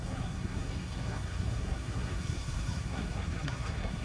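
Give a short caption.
Jeep Wrangler engine running with a steady low rumble, revving up in short rising bursts several times as it crawls over dirt and log obstacles. Background voices are heard underneath.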